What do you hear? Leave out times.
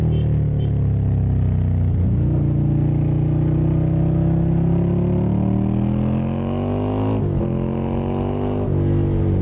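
Ducati Scrambler 800's air-cooled L-twin engine under way, its pitch climbing as it accelerates and dropping sharply several times at gear changes. Between the climbs it falls away slowly as the bike slows.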